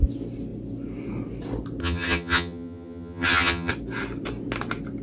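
Light clicks and clacks of a Ruger American Pistol's slide and frame being handled and fitted together. The loudest is a quick cluster of sharp clicks about three seconds in, with fainter ticks before and after.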